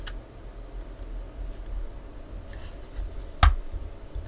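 Small plastic clicks as the clear rear-window piece of a 2020 Corvette Stingray model car kit is pressed into the model's body, with one sharp snap about three and a half seconds in.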